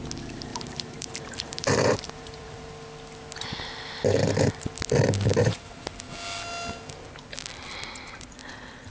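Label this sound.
rustling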